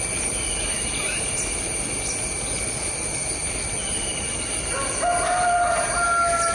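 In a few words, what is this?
rooster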